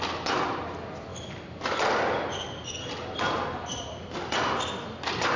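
Squash rally: the ball cracking off racquets and the court walls every second or so, each hit echoing in the hall, with short high squeaks of court shoes on the floor in the middle of the rally.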